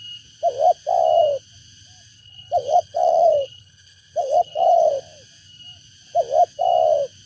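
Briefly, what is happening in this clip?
Spotted dove (tekukur) cooing over and over, the call of a decoy dove used to lure wild doves.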